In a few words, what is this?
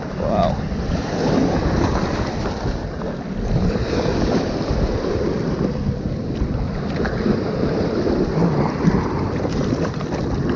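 ocean waves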